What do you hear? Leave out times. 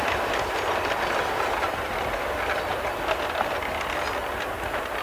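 Narrow-gauge railroad passenger coaches rolling past, a steady rumble of wheels on rail with occasional clicks, slowly fading as the last car goes by.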